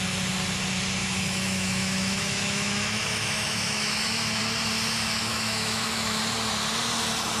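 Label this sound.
tractor engine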